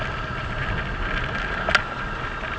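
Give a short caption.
Riding noise from a Suzuki Burgman 650 scooter in motion.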